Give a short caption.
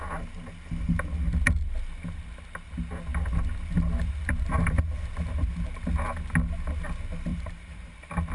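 Whitewater rapids rushing and splashing around a rowed raft, with a strong, uneven low rumble and frequent irregular knocks and splashes as the raft and oars work through the rapid.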